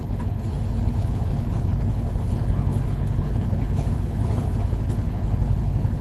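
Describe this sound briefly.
Truck engine heard from inside the cab, a steady low rumble as the truck comes to a stop and idles at a red light.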